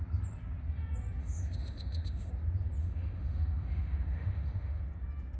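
Small songbirds chirping and calling, with a quick run of about five high notes about one and a half seconds in, over a steady low rumble.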